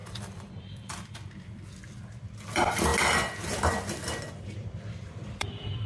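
Light clatter of fried garelu tumbling into a ceramic bowl about two and a half seconds in, then a single sharp metallic clink near the end as a steel spoon strikes a steel pot.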